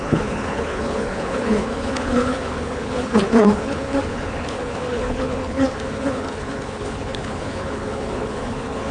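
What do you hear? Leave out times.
A mass of honey bees buzzing right at the microphone: a freshly hived swarm crawling over the hive frames in a steady, dense hum.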